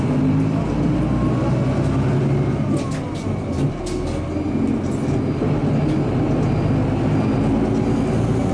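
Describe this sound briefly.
Mitsubishi Fuso Aero Midi MK (KK-MK23HH) bus's 6M61 inline-six diesel running as the bus drives slowly, heard from inside the passenger cabin as a steady drone with road noise.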